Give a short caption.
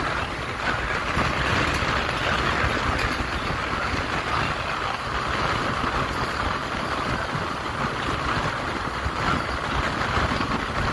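Steady rushing noise of a Vande Bharat Express electric train set running at speed: wheels on the rails and air streaming past, heard alongside the coaches.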